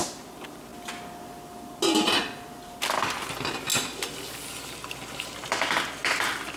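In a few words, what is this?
pouring water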